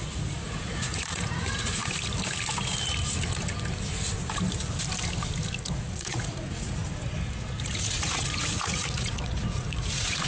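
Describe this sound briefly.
Soft crumbly sand chunks being crushed by hand and dipped into a plastic basin of water: gritty crumbling with many small, irregular splashes and crunches as the crumbs fall in, and the water sloshing as the hands work in it.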